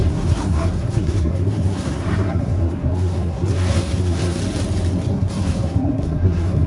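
A thin plastic bag crinkling as snap peas are shaken out of it, loudest about three and a half to four and a half seconds in, over a steady low hum.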